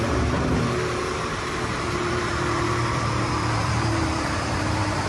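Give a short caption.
Porsche 992 Carrera 4S twin-turbo 3.0-litre flat-six running steadily through an Akrapovic titanium slip-on exhaust while the car drives the dyno rollers.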